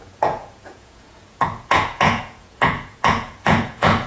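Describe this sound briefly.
Hammer striking a wooden block held against a skeg guard, tapping the guard onto an outboard motor's skeg.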